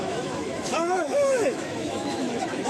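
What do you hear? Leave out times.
Raised voices of a crowd, several people shouting over one another, with strained high voices rising and falling in short repeated shouts.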